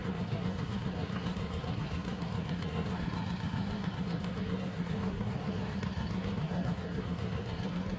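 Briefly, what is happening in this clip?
Fishing boat's engine idling steadily, with a fast, even chugging pulse.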